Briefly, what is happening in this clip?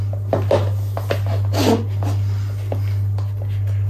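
Strappy high-heeled sandals being put on and buckled: soft handling of the straps and buckle with a few clicks and taps of the heels on the floor.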